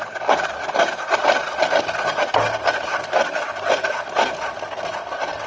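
Small hand-cranked plastic ice shaver being cranked, its blade scraping and crunching through ice cubes in uneven, irregular strokes, with one louder crunch about two and a half seconds in. The ice is in irregular lumps that, as the operator finds, don't pack fully against the blade.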